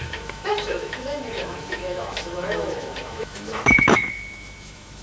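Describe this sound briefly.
A wall clock ticking faintly under muffled background conversation.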